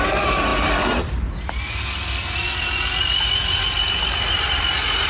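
Radio-controlled scale crawler truck's electric motor and gearbox whining, the pitch wavering with the throttle, then cutting off abruptly about a second in; afterwards a quieter, thin steady whine that rises slowly.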